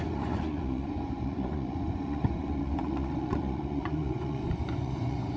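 Diesel engine of a Kobelco SK120-3 long-reach excavator running steadily while its hydraulic boom lowers the bucket into the pond mud; a deeper steady note joins about four seconds in.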